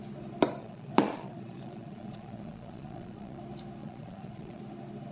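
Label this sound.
whisk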